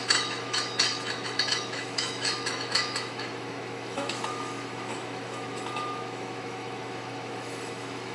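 Brass gas regulator being threaded by hand onto the valve of an argon/CO2 cylinder: a quick run of small metallic clicks and rattles for about the first three seconds, with a few lone clicks after. A steady low hum runs underneath throughout.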